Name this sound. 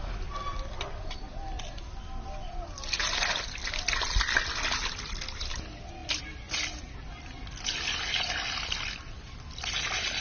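water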